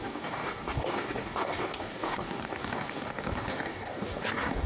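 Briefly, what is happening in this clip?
A dog panting, with footsteps on a dirt trail making irregular small crunches.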